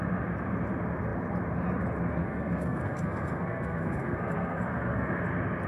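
Steady outdoor background noise: an even rumble and hiss with a low hum running through it.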